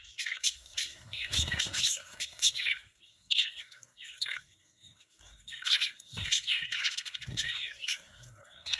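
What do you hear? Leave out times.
A flock of budgerigars chirping and chattering in quick, irregular bursts with short pauses between.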